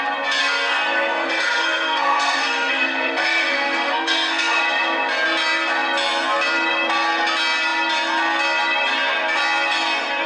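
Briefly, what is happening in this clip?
Church tower bells ringing a festive peal, several bells struck in quick, overlapping succession with a continuous ringing.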